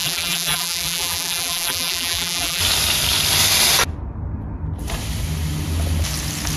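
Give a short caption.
Floured chicken breast frying in shallow bubbling oil in a pan.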